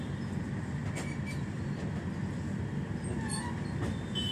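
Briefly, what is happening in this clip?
Passenger train running along the track, heard from inside a carriage.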